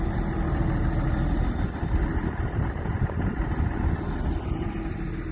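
A vehicle engine idling steadily, a low rumble with a constant hum.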